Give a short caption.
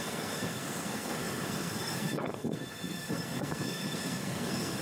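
Steady rushing and whining of a warship's machinery on an open deck, with strong wind in irregular gusts buffeting the microphone and heavy seas breaking.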